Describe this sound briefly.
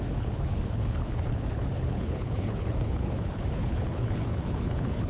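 Steady in-flight noise from a camera on the wing of a Luscombe light airplane: wind rushing over the camera mixed with the aircraft's engine drone, heavy and rumbling at the low end and unchanging throughout.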